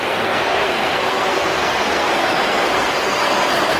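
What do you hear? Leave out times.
Fast-flowing river water rushing steadily as one continuous, even wash.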